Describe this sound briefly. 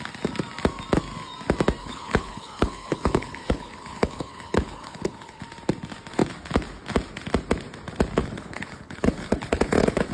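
Ground-launched fireworks going off in rapid succession: a continuous string of sharp bangs and crackles.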